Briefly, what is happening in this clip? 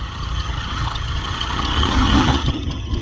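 KTM enduro motorcycle engine running under a rider's throttle on a rough dirt trail.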